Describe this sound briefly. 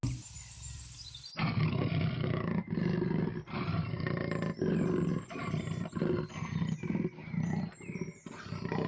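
A large wild cat growling and snarling.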